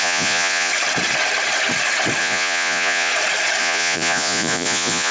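Water running and splashing from PVC pipes into the plastic drums of a home aquaponics system: a steady rushing splash with small irregular gurgles.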